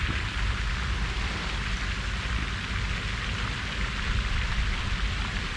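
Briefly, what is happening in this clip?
Steady outdoor hiss with wind rumbling unevenly on the microphone.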